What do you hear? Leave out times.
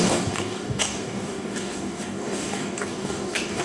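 A person chewing close to the microphone, with scattered wet clicks and smacks from the mouth.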